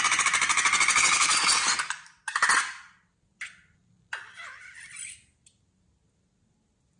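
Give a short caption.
Squeezed balloon sputtering as liquid and air are forced out through a straw in its neck.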